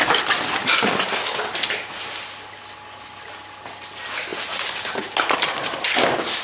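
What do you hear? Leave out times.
Coton de Tulear dogs playing.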